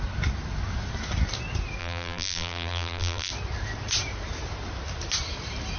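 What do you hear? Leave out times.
Dry twigs snapping as they are broken by hand for a twig stove.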